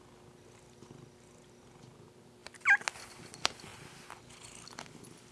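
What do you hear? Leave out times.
Ginger-and-white cat purring close to the microphone, an uneven low rumble.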